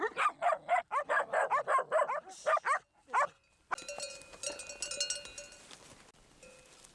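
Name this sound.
dog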